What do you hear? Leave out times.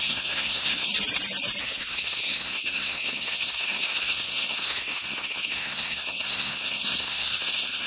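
Handheld 3000 W fiber laser welding gun welding 6 mm aluminium.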